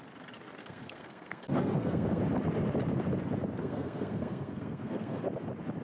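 Mountain bike on the move: a steady rushing noise of wind and rolling. About one and a half seconds in it jumps abruptly to a loud, dense rumble and stays there, then cuts off sharply just before the end.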